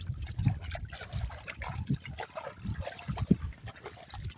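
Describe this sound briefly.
Shallow river water splashing and trickling around wading legs as a nylon gill net holding fish is lifted and pulled through the water, in irregular bursts.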